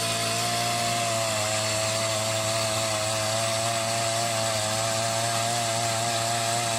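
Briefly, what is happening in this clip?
A machine engine running steadily with a constant low hum.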